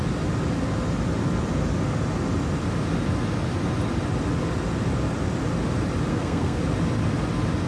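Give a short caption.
Airbus A320-200 cabin noise heard from a window seat over the wing: the steady roar of the jet engines and airflow during the climb after takeoff, deep and even with no change.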